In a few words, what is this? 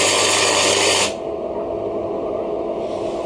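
welding arc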